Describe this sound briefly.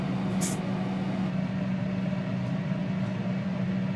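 A small electric motor hums steadily. It gives way to a louder machine sound, a low drone with a rough noise over it, which stops abruptly. A few faint clicks and knocks follow.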